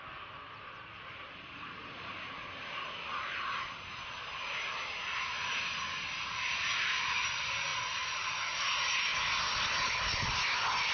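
Eurofighter Typhoon's twin EJ200 jet engines whining and growing steadily louder as the fighter rolls along the runway, then dropping off abruptly near the end.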